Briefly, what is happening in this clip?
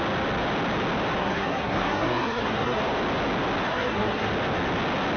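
Loud, steady wind noise buffeting the microphone of a camera moving along a road, with road traffic mixed in.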